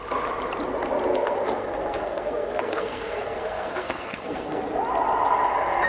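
Swimming-pool water lapping and gurgling against the pool side, with scattered small splashes.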